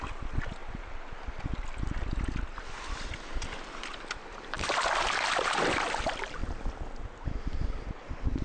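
Wind buffeting the microphone with a heavy rumble, over the rush of river water and scattered handling clicks; a louder burst of rushing noise comes a little past the middle.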